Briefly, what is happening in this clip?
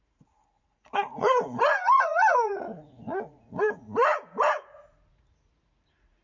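Small mixed-breed dog howling in several bouts.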